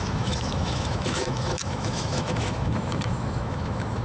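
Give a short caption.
Small scattered clicks and rustles of fingers working a plastic wiring harness and connector into an RC glider's wing root, over a steady low rumble of wind and outdoor ambience.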